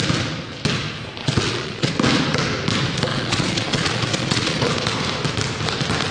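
Several basketballs dribbled at once on a gym floor: a quick, irregular run of bounces.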